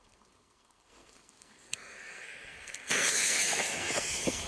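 Fuse of a 36-shot, 45 mm firework cake (Klasek Barracuda) catching and burning: a sharp click about one and a half seconds in, then a hiss that turns into a loud, sparking hiss about three seconds in. A dull thump comes at the very end.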